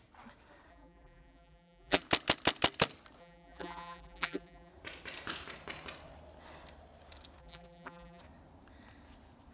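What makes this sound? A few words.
paintball marker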